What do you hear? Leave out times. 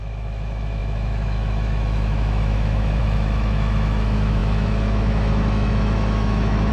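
Fendt 514 Profi tractor engine running steadily under load while pulling an eight-furrow plough through the soil.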